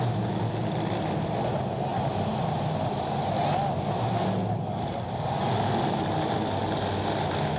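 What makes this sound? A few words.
monster truck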